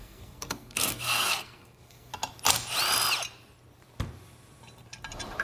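Cordless drill backing bolts out of a Saginaw power steering pump's bracket in two short bursts, the motor whine rising and falling each time. This is followed by a metallic click and light rattling of the loosened parts.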